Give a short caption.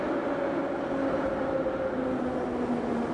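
Metro train pulling into the station and braking to a stop, its motor whine falling steadily in pitch for most of the run.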